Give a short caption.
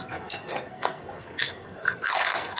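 Close-up chewing of a wet clay paste: sticky, crackly mouth sounds, along with a gloved hand squishing and scooping the paste in a plastic bag.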